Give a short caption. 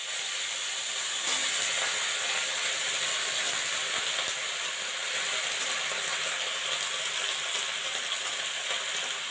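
Chopped vegetables dropped into hot oil in a metal kadai, sizzling loudly at once.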